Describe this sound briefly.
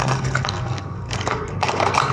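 Plastic blister pack of a Hot Wheels car being worked open from its cardboard backing card.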